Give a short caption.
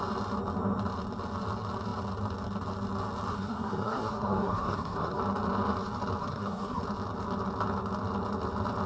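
Bunsen burner with its air hole open, burning a roaring blue flame: a steady rushing roar with a buzzing hum that holds even throughout.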